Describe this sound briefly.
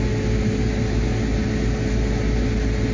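A steady mechanical hum: a constant drone over a low rumble that does not change.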